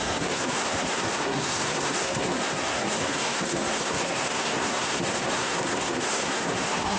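Steady wind buffeting the microphone over the rush of water from a moving harbour ferry.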